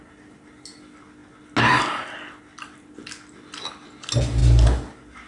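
Close-up mouth sounds of a person chewing and breathing after a sip of soft drink, with scattered small clicks and a dull thump a little past the middle.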